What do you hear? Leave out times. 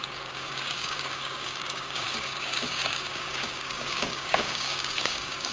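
Rice and toasted vermicelli sizzling in olive oil in a frying pan as they are stirred with a wooden spoon: a steady frying hiss while the rice is toasted until glassy.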